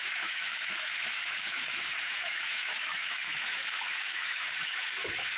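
Sliced potatoes frying in bacon grease in a skillet: a steady sizzle, with a few faint clicks.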